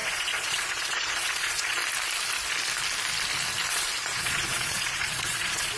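Chicken leg pieces sizzling steadily in a pan of oil on a low gas flame, with fine crackling and spitting. There is a brief sharp clink near the end.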